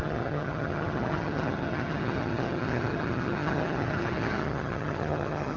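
Motorcycle engine running steadily under way, with a rush of wind and road noise over it; the engine note eases off a little after about four and a half seconds.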